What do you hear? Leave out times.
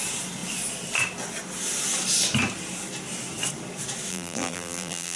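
Wooden rolling pin rolling out sugar-cookie dough on a floured countertop: a soft rubbing rumble as it rolls, with about five light knocks, irregularly spaced, as the pin is lifted and set back down.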